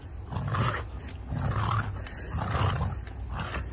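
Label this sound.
dog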